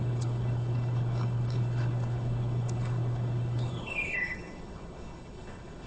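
A steady low hum that cuts off about three and a half seconds in, followed twice by a quick falling run of short, high beeping tones.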